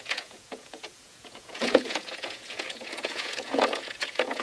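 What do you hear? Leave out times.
A parrot scrabbling and flapping inside a clear plastic can trap, a dense run of scratching, rustling and clicks against the plastic.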